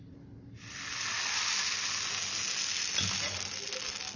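Sponge dosa batter sizzling on a hot dosa tava: a steady hiss that starts about a second in and fades near the end.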